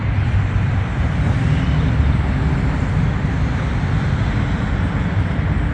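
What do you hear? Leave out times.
City street traffic noise: a steady rumble of cars passing on the road.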